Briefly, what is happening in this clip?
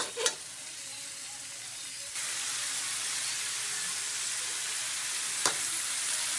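Whole shrimp and garlic sizzling in hot oil in a stainless steel wok, stirred with a metal ladle that clinks and scrapes against the pan.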